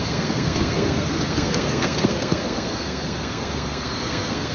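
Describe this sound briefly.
Sea waves breaking and washing up a beach.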